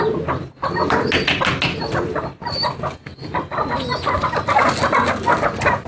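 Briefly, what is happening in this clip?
Aseel chickens clucking and calling in short notes.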